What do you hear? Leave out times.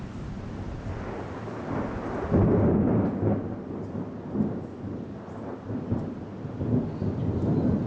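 Long rolling thunder.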